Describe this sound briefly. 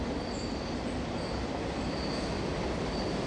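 Boxcars of a freight train rolling past: a steady rumble of steel wheels on rail, with faint high wheel squeals coming and going.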